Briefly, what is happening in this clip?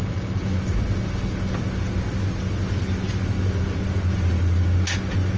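Steady low drone inside an Airbus A320's cabin while it taxis: the idling jet engines and cabin air system.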